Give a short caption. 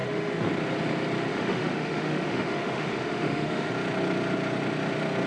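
A small boat's motor running steadily while under way, its pitch and level holding even throughout.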